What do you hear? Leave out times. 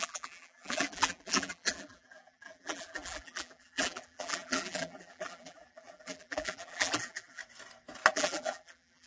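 Aluminium foil crinkling and crackling as fingers peel it away from a melted PVC figure, in irregular stretches of dense crackle broken by short pauses.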